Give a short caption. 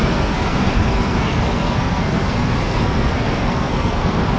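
Steady outdoor city ambience: a low, even rumble of distant road traffic.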